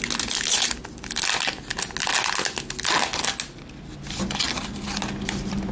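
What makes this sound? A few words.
foil wrapper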